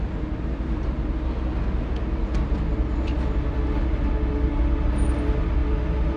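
Steady rumbling noise of a passing vehicle, growing slowly louder.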